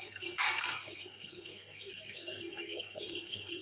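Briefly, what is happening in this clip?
Tomato masala bubbling and sizzling in an aluminium pot as a spoon stirs it, later with diced potatoes stirred through. A few sharp knocks and scrapes of the spoon against the pot stand out over it.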